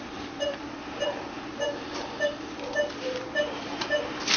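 Anaesthesia patient monitor beeping about twice a second, each beep tracking the anaesthetised dog's heartbeat, with a few faint clicks near the end.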